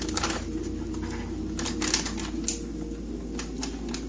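Plastic dog-treat pouch crinkling and crackling as it is handled and worked open, in several short spells of crisp clicks, over a steady low hum.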